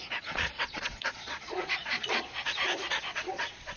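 A small dog panting in quick breaths while jumping up excitedly, with a single sharp thump about half a second in.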